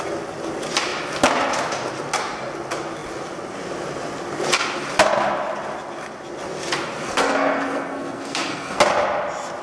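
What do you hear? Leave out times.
Skateboard wheels rolling on a smooth, hard hallway floor.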